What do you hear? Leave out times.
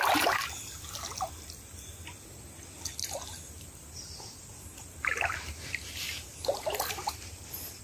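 Hands working in shallow creek water, making a string of small, separate splashes and sloshes with quiet gaps between.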